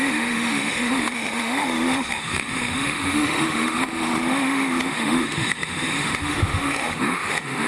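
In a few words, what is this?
quad engine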